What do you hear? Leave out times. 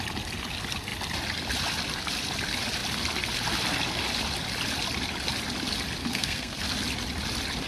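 Spring water pouring from a stone fountain's spout into its basin, a steady trickle, with fresh herbs being rinsed under the stream.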